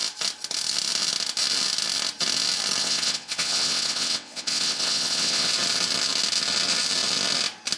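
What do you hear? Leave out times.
Wire-feed (MIG) welder arc crackling steadily as a bead is laid on the Dana 44 rear axle tube.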